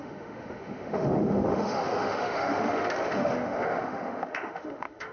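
Tall brick industrial chimney, felled by a demolition blast, crashing to the ground: a loud rumbling crash starting about a second in and lasting about three seconds, then a few sharp cracks of falling debris as it dies away.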